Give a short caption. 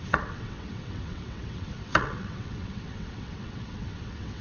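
Chef's knife slicing down through a block of raw carrot and striking a plastic cutting board.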